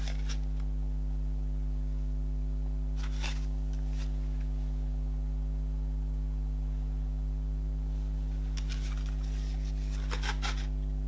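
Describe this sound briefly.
Cardboard CD digipak and paper lyric booklet being handled: scattered rustles and scrapes.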